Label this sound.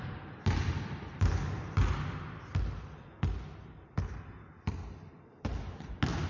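basketball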